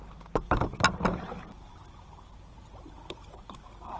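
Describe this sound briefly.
Kayak being paddled: paddle blades dipping and water splashing and rushing along the hull in soft repeated surges.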